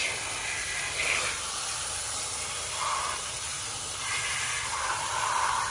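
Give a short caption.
Water jetting from a hose spray nozzle onto plastic toy trucks to wash off mud.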